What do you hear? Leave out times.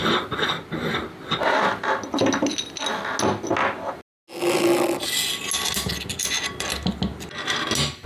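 Small steel drill press vise parts clinking, scraping and rubbing as they are handled and worked on: irregular sharp clicks broken by stretches of scraping, opening with a dull thump.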